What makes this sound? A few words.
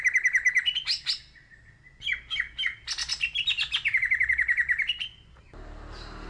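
leafbird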